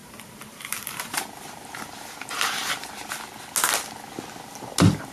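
Knife blade slitting the cellophane shrink wrap along the edge of a CD digipack: a faint rasping scrape with small plastic crackles and clicks, a sharper click shortly before the end, then a soft knock.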